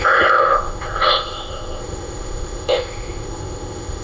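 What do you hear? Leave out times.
Ghost box (spirit box) sweeping through radio stations.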